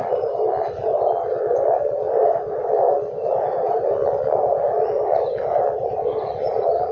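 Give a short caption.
Unexplained continuous noise said to come from the ground, heard as a steady mid-pitched rushing drone with a slightly wavering texture. Its cause is unknown, and villagers have made differing guesses about it.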